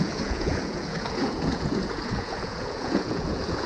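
Small waves splashing and washing against the rocks of a jetty, a steady, irregular wash of water.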